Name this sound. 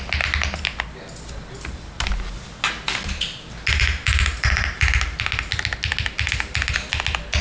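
mechanical keyboard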